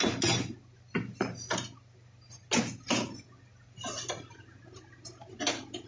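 About ten irregular clicks and knocks of the hard parts of a disassembled Daisy Power Line 1200 air pistol, and of the tools around it, being handled and set down on cardboard.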